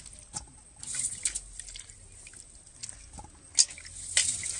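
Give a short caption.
Shelled snail meat being rinsed and handled in a steel bowl.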